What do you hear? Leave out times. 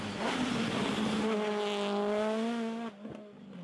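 Hill-climb racing cars' engines revving hard, one car after another. The pitch rises and falls again and again, with abrupt changes where one car gives way to the next.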